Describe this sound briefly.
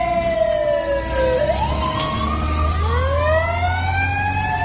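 Fire apparatus sirens.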